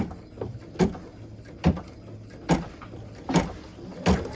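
Computerized embroidery machine beginning to stitch a felt tack-down line: a steady low motor hum with sharp needle knocks a little under once a second. The knocks come closer together near the end as the machine speeds up toward full-speed stitching.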